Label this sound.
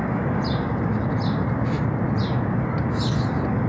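bird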